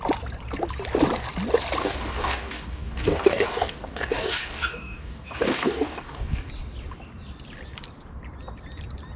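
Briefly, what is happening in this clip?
Hooked carp splashing at the surface close to the bank.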